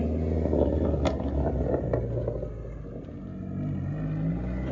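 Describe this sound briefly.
Dodge Neon SRT-4's turbocharged four-cylinder engine revving up and down through several pulls as the car is driven around.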